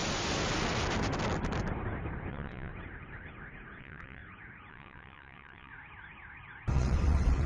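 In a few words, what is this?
explosion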